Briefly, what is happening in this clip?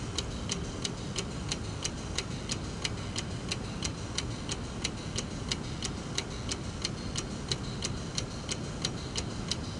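Brass mechanical clock movement ticking steadily, the escapement giving evenly spaced ticks at a constant rate.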